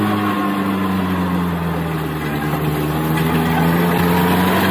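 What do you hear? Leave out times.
Engine of a small homemade rail car running and revving.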